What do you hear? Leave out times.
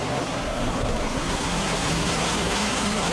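Small boat's outboard motor running at a steady speed, with water rushing and wind noise while under way; two louder stretches around a quieter middle.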